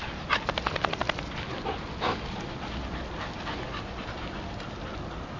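Dogs panting after play: a fast run of breaths about half a second in, then a couple of softer breaths.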